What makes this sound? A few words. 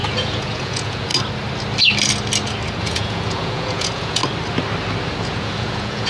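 bird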